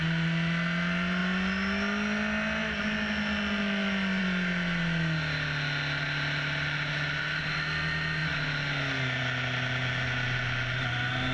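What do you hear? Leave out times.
Sport motorcycle engine running at speed, its pitch falling and rising several times as the throttle is opened and closed through the bends, under a constant rush of wind noise.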